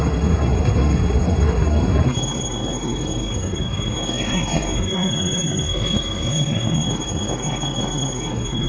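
Airport terminal background rumble. About two seconds in it changes to a quieter low hum with a steady, high-pitched whine held on one note.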